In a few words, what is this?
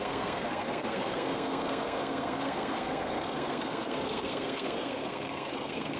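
truck engine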